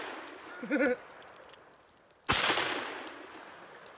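Remington 11-48 16-gauge long-recoil semi-automatic shotgun firing a factory load once, about two and a half seconds in, the report echoing and dying away over a second or more. The fading echo of the shot before fills the first moments.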